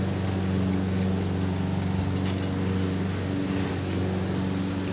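Steady low motor hum at a constant pitch.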